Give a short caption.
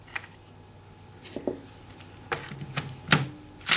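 Power drill with a socket extension spinning out the 10 mm bolts that hold an engine's rear timing belt cover.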